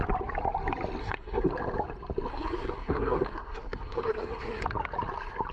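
Underwater sound of shallow seawater moving around a camera held below the surface: steady water noise with many small clicks and knocks.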